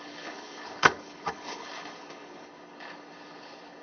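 A beer can being taken off a crowded refrigerator shelf: two sharp knocks about a second in, half a second apart, the first the louder, under a faint steady hum.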